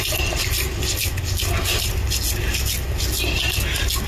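Hands squeezing and pressing a crumbly laddu mixture of coarsely ground dry fruit and jaggery in a steel bowl. It makes faint, repeated soft rustling crunches.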